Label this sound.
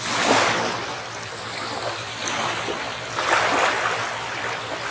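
sea waves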